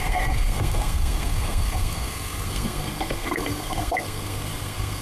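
Muffled low water noise picked up by a Rollei camera held underwater, churning unevenly and easing off toward the end, with a few faint short squeaks a little past the middle.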